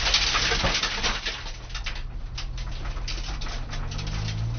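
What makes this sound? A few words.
race car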